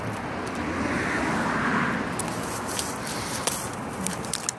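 Dry brush and twigs rustling and crackling as someone pushes through a leafless thicket, with several sharp snaps in the second half, over a steady rushing noise.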